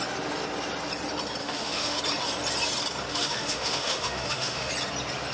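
Old Komatsu crawler bulldozer's diesel engine running steadily under load, with a dense metallic clatter of its tracks and the grind of stone being pushed.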